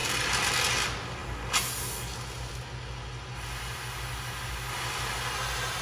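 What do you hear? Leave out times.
Gas cutting torch hissing loudly as its gas flow is opened up.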